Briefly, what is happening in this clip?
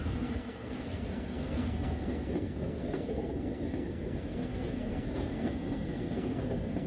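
Amtrak train running steadily along the track: a continuous rumble of wheels on rails.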